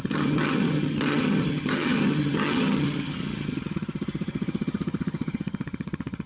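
Yamaha Raptor 700R's single-cylinder engine through a Yoshimura exhaust, idling, revved four times in quick succession about half a second in, each rev rising and falling, then settling back to a steady idle. A light vibration from the bottom skid plate rides on the idle; a shim is meant to quiet it.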